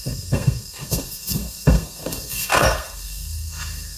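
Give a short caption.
A string of small clicks and knocks as orange plastic chainsaw brake parts and a screwdriver are handled on a workbench.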